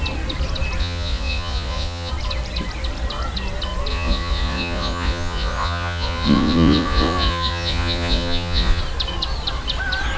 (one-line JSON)
{"title": "Harmony farm, Choma, Zambia - early morning work in the fields", "date": "2018-09-06 06:15:00", "description": "morning birds and voices of people working in the fields somewhere out there....", "latitude": "-16.74", "longitude": "27.09", "altitude": "1264", "timezone": "Africa/Lusaka"}